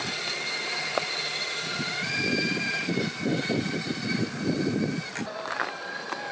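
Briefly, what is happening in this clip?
Axial SCX6 1/6-scale RC crawler's electric motor and drivetrain whining steadily as it creeps up a rocky dirt trail.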